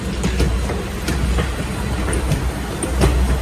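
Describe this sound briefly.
Railroad passenger coaches rolling past, their steel wheels clicking and knocking over the rail joints in an irregular run above a steady low rumble.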